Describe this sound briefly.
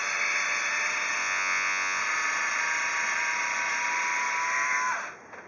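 A few light clicks and taps.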